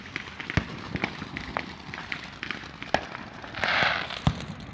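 Fireworks going off: a rapid run of crackling pops with a few louder bangs, and a short hissing rush about four seconds in.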